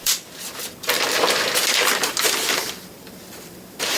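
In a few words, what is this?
plastic clamp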